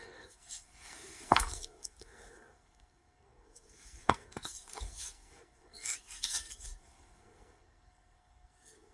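Handling noise from cast-aluminium VW cylinder heads and a flashlight being picked up, turned over and set down: light clinks and knocks, the sharpest about one and a half seconds in, another near the middle, and a cluster of softer clicks a little later.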